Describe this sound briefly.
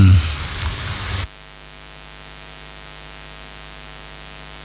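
Steady hiss from a hall sound system.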